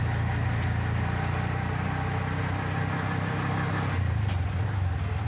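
Engine of a small handlebar-steered motor vehicle running steadily while driving, heard close up from the driver's seat; its pitch drops a little about four seconds in.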